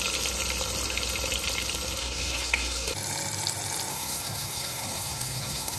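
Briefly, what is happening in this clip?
Sliced onions sizzling in hot oil in a pressure cooker, a steady frying hiss with fine crackling.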